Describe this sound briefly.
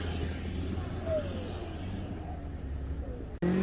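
Off-road 4x4 engine running with a steady low rumble.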